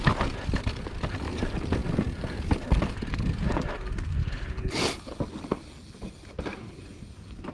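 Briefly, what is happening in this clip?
Mountain bike riding down a rough, rocky trail.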